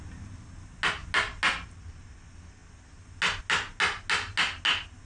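Hammer blows on wood while broken wood is chipped out of an elm trunk: three quick blows about half a second in, then after a pause six more at about three a second.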